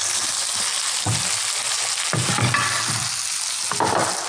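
Rib-eye steaks sizzling in a hot grill pan fresh from under the oven grill, the hiss fading toward the end. A few knocks cut through it as the pan is handled.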